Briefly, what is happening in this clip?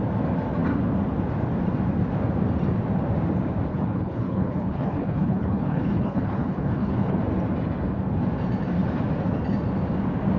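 Freight train of oil tank cars rolling steadily past, a continuous rumble of wheels on rail.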